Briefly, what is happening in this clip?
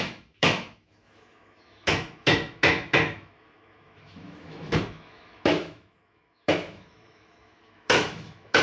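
Kitchen cupboards being smashed.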